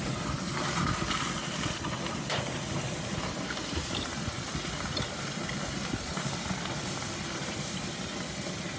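Hot cast bronze quenched in a galvanized can of water, the water hissing into steam around the metal. The hiss starts abruptly and holds steady, with one sharp click about two and a half seconds in.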